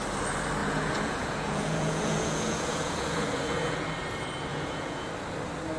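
Street traffic noise with motor-vehicle engine hum, swelling slightly a second or two in as a vehicle passes.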